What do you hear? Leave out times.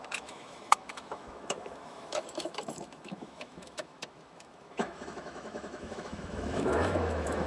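Keys jangling and clicking at the ignition of an Alfa Romeo Spider 1300.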